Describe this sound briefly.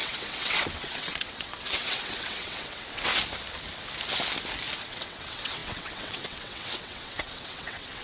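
Footsteps and rustling of leaves and twigs through dense woodland undergrowth.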